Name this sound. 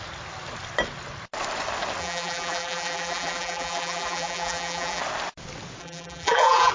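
frying pan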